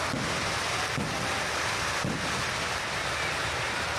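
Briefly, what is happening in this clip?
Fireworks going off.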